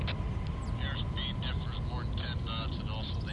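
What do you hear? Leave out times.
Jet aircraft engines running.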